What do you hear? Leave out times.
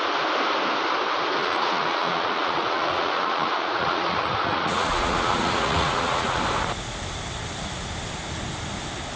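Floodwater rushing steadily through a narrow concrete passage, a loud even rush of water.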